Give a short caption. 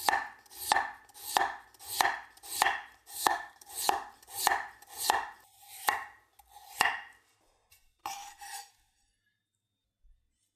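A chef's knife slicing a peeled potato into thin rounds on a wooden cutting board.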